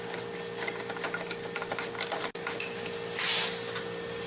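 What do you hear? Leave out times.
A hex screwdriver turning screws into a motorcycle clutch pressure plate, with faint, irregular metallic clicks and ticks of the tool and screws and a few short scrapes. A faint steady hum lies underneath.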